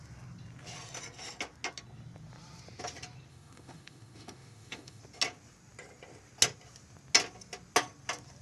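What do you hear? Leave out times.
Cookware being handled at a gas stove.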